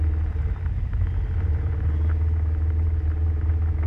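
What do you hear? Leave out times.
Off-road vehicle's engine running at low speed as it creeps along, a steady low drone.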